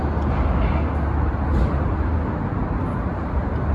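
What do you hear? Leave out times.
Elevated subway train rumbling along the steel structure as it pulls away.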